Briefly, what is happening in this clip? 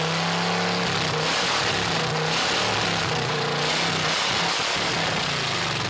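Chevy V8 mud truck engine with open headers, revved up and down several times.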